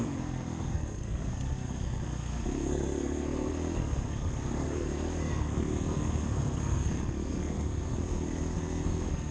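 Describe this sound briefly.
Off-road dirt bike engine running hard, its revs rising and falling again and again as it is ridden.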